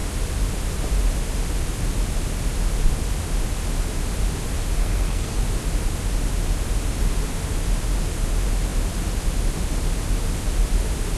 The sound of an empty room. Recorded with zoom h6n stereo
room, indoors, empty, room-noise, small-room, simple, silence